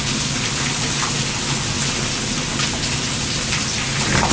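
Pork belly frying in a pan: a steady sizzling hiss with a few small pops.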